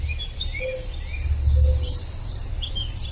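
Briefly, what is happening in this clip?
Small songbirds chirping and singing in many short, quick notes throughout, some notes sweeping downward.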